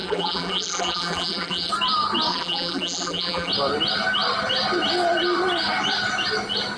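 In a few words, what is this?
bird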